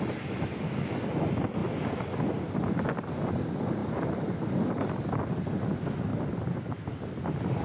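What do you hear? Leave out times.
Wind buffeting the microphone, with waves breaking and washing over the rocks of a stone breakwater in a rough sea.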